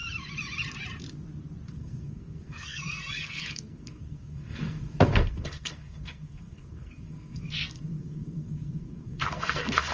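A hooked softshell turtle thrashing and splashing at the water's surface beside the boat, starting about nine seconds in. Before it comes a single loud thump on the boat, about five seconds in, and a few brief chattering bursts early on.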